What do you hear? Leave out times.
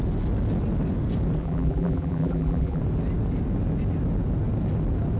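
Jet airliner cabin noise on final approach for landing: a loud, steady low rumble of engines and rushing air, heard from a seat over the wing.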